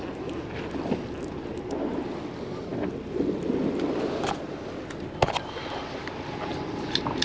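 Steady wind and sea noise aboard a fishing boat at sea, with wind buffeting the microphone. A few sharp clicks or knocks stand out, the loudest about two-thirds of the way through.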